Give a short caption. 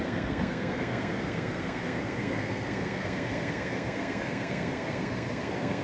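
Stream water rushing and splashing steadily over rocks.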